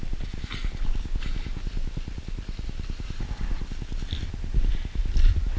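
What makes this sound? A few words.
footsteps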